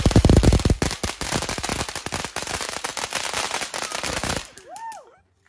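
Fireworks going off in a rapid, dense run of sharp cracks and pops that stops about four seconds in.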